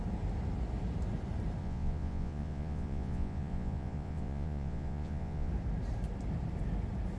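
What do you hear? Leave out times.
Steady low rumble of a semi truck's engine and tyres on a wet, slushy highway, heard from inside the cab.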